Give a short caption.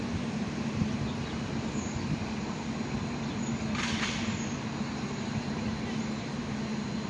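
Steady low hum of idling transit vehicles.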